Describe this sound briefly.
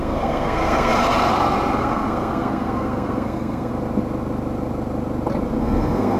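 Car engine idling and pulling forward at low speed, heard from inside the cabin.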